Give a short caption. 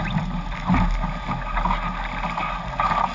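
Water rushing past the hull of a fast-sailing foiling sailboat, with spray slapping against the hull and camera housing in many short sharp hits over a steady low rumble.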